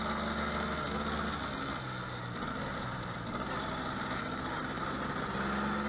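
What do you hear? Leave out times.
ATV engine running under way, its pitch rising and falling again and again as the throttle is opened and eased off.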